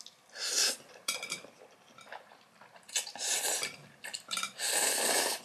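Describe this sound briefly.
Close-miked slurping of spicy instant noodles with melted cheese.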